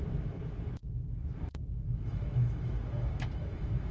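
Sunlander passenger train running, a steady low rumble heard from inside the carriage, with a few sharp clicks.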